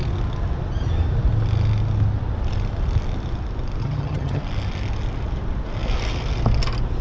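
Wind buffeting the microphone as a low rumble, with scattered scuffs and rustles and a sharp click near the end as a climber steps along the wooden rungs of a cable bridge on a ropes course.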